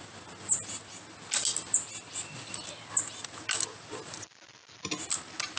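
BB gun shooting: a series of sharp metallic snaps, several coming in quick pairs, some followed by a short falling ring.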